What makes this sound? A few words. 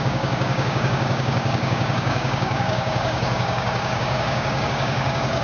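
motorcycle engine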